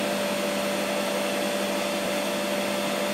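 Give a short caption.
Steady electrical hum: a low hum and a higher steady tone over an even hiss, unchanging throughout.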